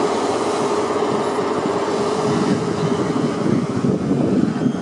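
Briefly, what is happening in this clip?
First Great Western InterCity 125 high speed train running slowly into the platform: the diesel power cars and the coaches' wheels on the rails, with a steady hum throughout.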